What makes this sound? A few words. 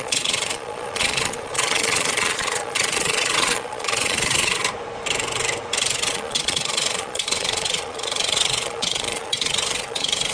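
wood lathe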